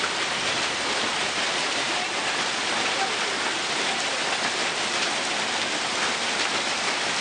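Rain falling steadily on a grass lawn: a dense, even hiss of many drops.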